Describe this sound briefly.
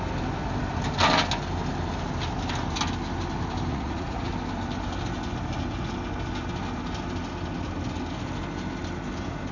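Farm tractor engine running steadily while it drives a rotary brush hog cutting tall grass.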